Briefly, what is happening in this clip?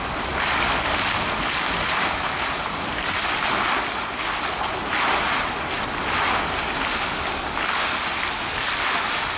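A lit fountain's many vertical water jets spraying and splashing into the basin: a loud, steady rush of falling water that swells again and again as the jets pulse.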